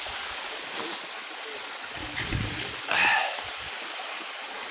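Steady rush of a stream of running water, with a low thump about halfway through and a brief louder sound just after.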